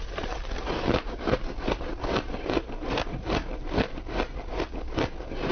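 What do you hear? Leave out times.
Close-miked chewing of powdery refrozen ice: a continuous run of rapid crisp crunches.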